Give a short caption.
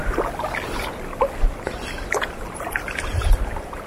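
Small waves lapping and splashing against a shallow rocky shoreline.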